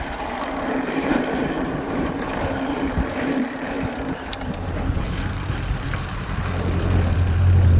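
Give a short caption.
Mountain bike tyres rolling over a dirt and gravel track, with steady road noise.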